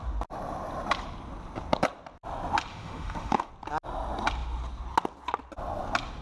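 Skateboard wheels rolling over street asphalt, with several sharp clacks of the deck and tail hitting the road as tricks are tried. In one attempt the board lands without the rider and clatters away across the street.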